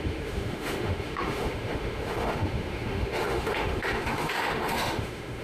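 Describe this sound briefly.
Metal hand tools clinking, tapping and scraping on a power cable's metal joint connector.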